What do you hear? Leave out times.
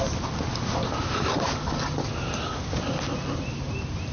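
Handling noise as a heavy ceramic kamado grill is lifted out of its metal cart: scattered knocks and rustles.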